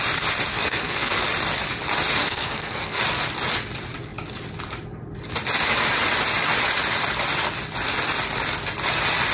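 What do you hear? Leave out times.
A clear PVC shrink bag crinkling and rustling in bursts as its top is gathered and cinched with a zip tie.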